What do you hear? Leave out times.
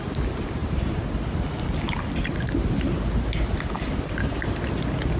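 Sauce poured from a glass bowl over sliced pork tongue on a plate: faint, scattered small ticks.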